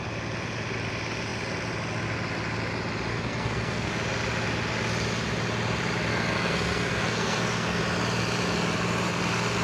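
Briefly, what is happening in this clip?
Farm pulling tractor's diesel engine running at full throttle as it pulls the weight sled down the track, growing steadily louder as it comes nearer.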